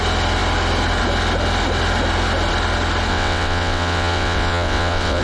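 Vanguard gasoline engine of a van-mounted high-pressure sewer jetter, freshly started and running at a steady, even speed.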